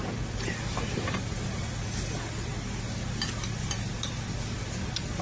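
Steady low hum under an even background noise, with scattered faint clicks.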